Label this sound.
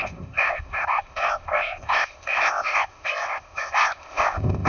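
beagle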